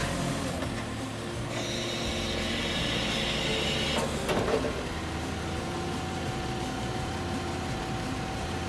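Isuzu Forward truck's diesel engine idling while its hook-lift hydraulics raise the hook arm. A hiss runs for a couple of seconds near the start, a few clunks come about four and a half seconds in, and then a steady whine from the working hydraulics.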